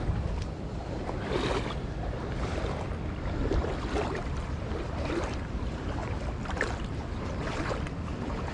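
A person wading through a stream, water sloshing around the legs in irregular swishes, over a low rumble of wind on the microphone.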